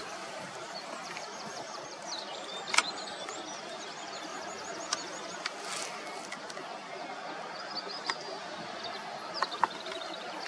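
Steady outdoor background hiss with small birds chirping in quick runs of short high notes, and a few scattered sharp clicks.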